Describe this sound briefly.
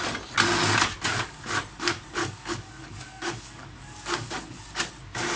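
HP DeskJet 3070A inkjet printer printing a standard self-test page. The print carriage sweeps across the page in several separate passes, with clicks and ticks from the paper feed between them.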